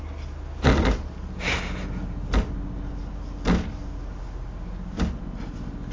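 A baby kicking in a crib, his feet thumping and knocking against the mattress and the padded sides: six irregular thumps, the loudest about half a second in.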